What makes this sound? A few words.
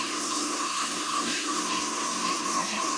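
power tools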